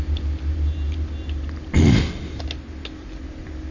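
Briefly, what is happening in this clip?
Computer keyboard typed slowly, one-handed: scattered single key clicks over a low steady hum.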